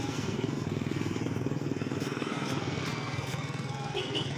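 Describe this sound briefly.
A small motorcycle engine running steadily.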